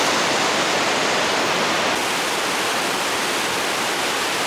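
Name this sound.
waterfall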